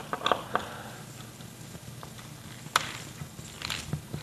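Scattered light clicks and knocks of a screw being turned in by hand through a metal wall bracket. A sharper click comes about three seconds in.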